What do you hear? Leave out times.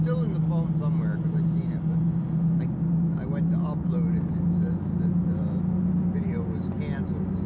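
Steady low drone of a pickup truck's engine and road noise heard inside the cab while driving.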